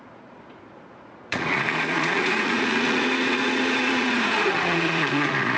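Electric mixer grinder running with its small steel chutney jar, grinding boiled spinach to a paste. The motor switches on abruptly about one and a half seconds in, rises in pitch, holds steady, then drops in pitch and stops near the end.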